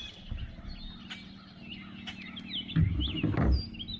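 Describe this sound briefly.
Birds singing and chirping around a pond, with small knocks from a fishing rod being worked in a kayak.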